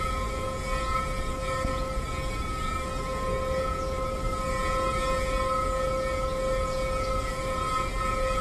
Hitoshi Kojo 'playing' a found object located in the woods next to La Pommerie. Recorded during KODAMA residency August 2009